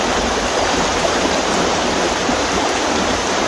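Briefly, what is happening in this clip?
Steady rush of flowing water from a stream.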